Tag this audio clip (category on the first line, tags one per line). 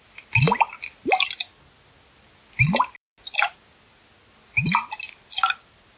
Sound effects > Objects / House appliances
alcohol
bar
bartender
beverage
bottle
carafe
cocktail
drink
flask
full
liquid
mixing
porto
shake
shaking
spirit
spirits
spirituous
stir
water
wine